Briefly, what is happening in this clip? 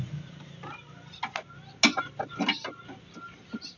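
Irregular sharp metallic clicks and taps as pliers grip and work the thin steel linkage rod of a car door-lock actuator inside the open door shell.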